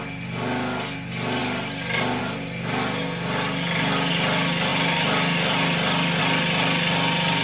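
Electric scroll saw running, its reciprocating blade cutting a thin oak strip at a slight bevel into a wedge. The steady machine sound grows a little louder about a third of the way in and cuts off suddenly near the end.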